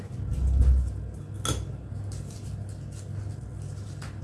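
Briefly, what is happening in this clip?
Objects being handled.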